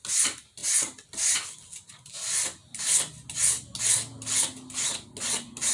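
A brush scraped hard across a paper plate in quick, even strokes, about two a second, each a short scratchy rasp. The strokes all run the same way, scoring a wood-grain texture into the paper.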